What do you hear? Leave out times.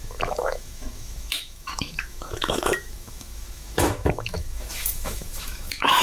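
Close-miked sips and swallows of orange juice from a glass mug: short slurps and gulps broken by a few sharp clicks.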